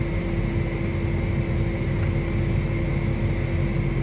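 Steady drone of running machinery, with a constant hum tone and no separate knocks or clicks.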